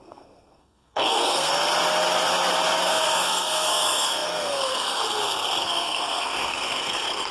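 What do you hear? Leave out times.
High-speed rotary grinding tool cutting into the old seized worm gear of a Bridgeport mill head, with a hissing grind over a steady motor whine.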